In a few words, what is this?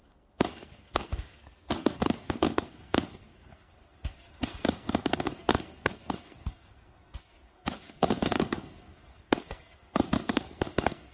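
fireworks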